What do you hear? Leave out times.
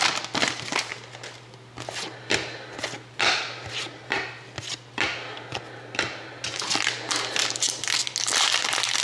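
Foil trading-card pack wrappers crinkling and tearing as packs are opened.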